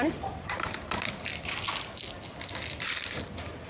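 Cardboard snack box being torn open by hand, with a few sharp clicks and rips of the card about a second in, then crinkling of the plastic-wrapped packets inside.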